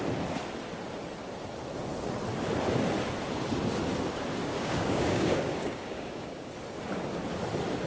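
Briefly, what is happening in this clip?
Surf breaking on a beach.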